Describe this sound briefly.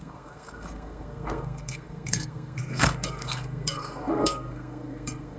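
A person eating instant noodles from a plate: scattered light clinks and scrapes of a utensil against the dish, with slurping of the noodles.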